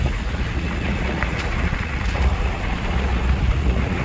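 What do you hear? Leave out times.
Wind rushing over a helmet-mounted GoPro while a Santa Cruz Chameleon hardtail mountain bike rolls down a dirt trail, its tyres rumbling, with scattered clicks and knocks from the bike over rough ground.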